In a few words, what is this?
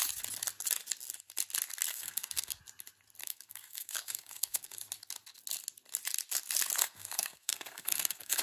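card pack wrapper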